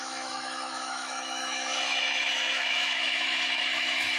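Small electric motor inside a model tractor running steadily with a whirring hum, turning a drive shaft that powers a miniature flour mill. The whir grows louder and hissier about two seconds in.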